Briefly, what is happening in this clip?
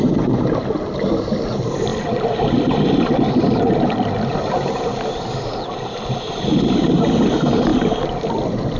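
Scuba diver breathing through a regulator underwater.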